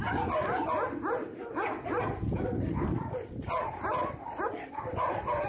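Several dogs giving short, overlapping yips and barks, several a second without a break.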